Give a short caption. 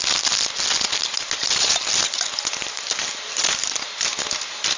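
Dry leaves, twigs and loose soil rustling and crackling as the ground is dug into by hand and with a stick, full of quick snaps and clicks.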